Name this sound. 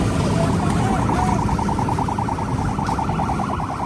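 siren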